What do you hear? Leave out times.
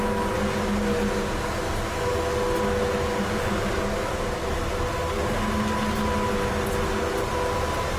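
Electric trolleybus running steadily through a tunnel, heard from inside the cabin: a low rumble with several steady whining tones from the drive.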